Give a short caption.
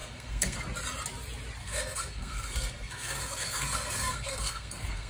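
Wire whisk stirring thick bacon gravy in a cast iron skillet: faint, irregular swishing and scraping with light clicks of the wires against the pan.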